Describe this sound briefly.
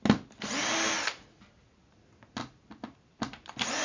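Cordless drill/driver backing screws out of a mixing console's panel.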